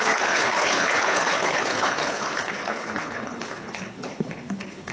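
Audience applause dying away: dense clapping thins out after about two seconds, leaving a few scattered single claps near the end.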